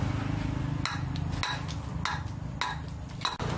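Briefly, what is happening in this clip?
Hatchet rough-hewing an upright wooden log.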